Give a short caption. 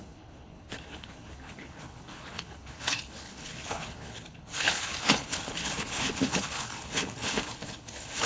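Handling noise as small diecast toy cars are picked up and turned over: a few separate clicks and taps.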